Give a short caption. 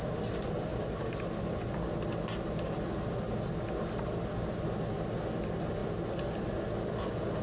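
A rigid cardboard box being opened and handled.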